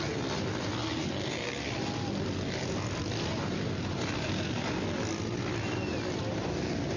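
Motocross dirt bike engines running and revving on a dirt track, their pitch rising and falling with the throttle.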